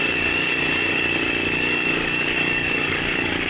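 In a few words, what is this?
reciprocating saw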